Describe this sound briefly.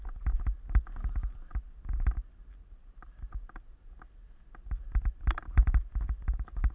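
Mountain bike rattling and knocking as it rides over rocks and roots on a forest singletrack, over a steady low rumble.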